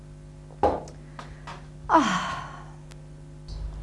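A woman's sigh after a sip of whisky, one falling 'aah' about two seconds in, preceded by a short thump about a second in.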